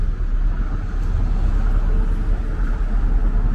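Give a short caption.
Steady city street traffic: cars, buses and trolleybuses driving along a busy avenue with a constant low rumble.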